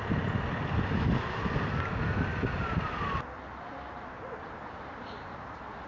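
Outdoor city background: wind buffeting the microphone over a steady traffic hum, with a faint distant siren rising and then falling once. About three seconds in it cuts abruptly to a quieter, steady background.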